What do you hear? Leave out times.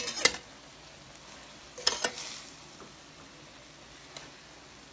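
A slotted spatula stirring a stir-fry of broccoli, shrimp and egg in a pan.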